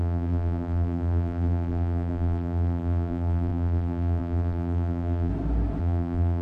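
Steady low hum with even hiss: room background noise with no distinct events.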